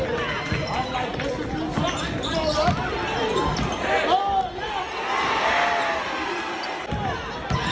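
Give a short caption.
Live basketball game in a gym: the ball bouncing on the hardwood court, with repeated thumps, over shouting and chatter from players and spectators.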